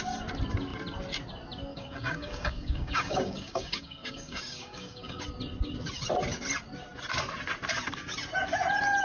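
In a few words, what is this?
rooster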